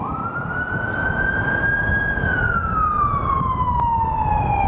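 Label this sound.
ambulance siren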